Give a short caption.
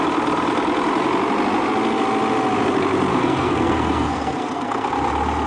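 Belarus MTZ-952 tractor's four-cylinder diesel engine running steadily under load as it pulls a potato planter through the field.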